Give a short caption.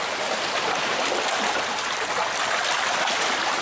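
Lake water lapping gently against a small boat's hull: a steady trickling wash with small irregular splashes.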